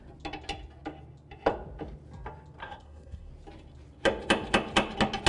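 Steel pry bar and sway bar link clinking against the front suspension as the link's freed stud is levered out of its mount, with scattered light clicks and then a fast run of sharp metal clanks near the end.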